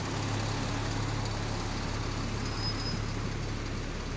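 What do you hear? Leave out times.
Bus engine running with a steady low hum.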